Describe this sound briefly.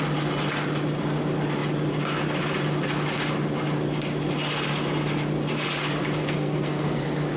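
Steady electric hum of an air pump running, with a few faint rustles and scrapes from a measuring spoon scooping powder out of a packet.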